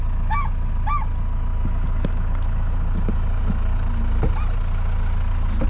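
Tractor engine idling steadily. Two short, high arched calls sound in the first second, and a few faint knocks follow later.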